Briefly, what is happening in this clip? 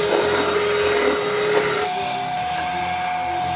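Electric hand mixer running steadily, its beaters whirring through butter-and-sugar batter in a stainless steel bowl.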